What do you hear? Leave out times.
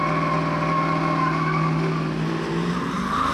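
A car doing donuts.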